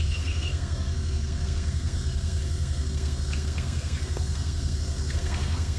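A machine engine running steadily: a low rumble with a faint constant hum over it.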